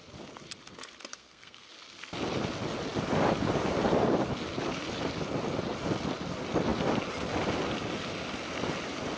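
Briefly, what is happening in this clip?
Mountain bike rolling along a dirt road: a steady rush of tyre noise with wind on the microphone.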